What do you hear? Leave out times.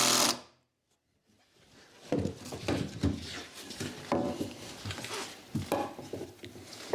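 Cordless drill/driver running in steady bursts, driving screws into a 2x4 pine frame.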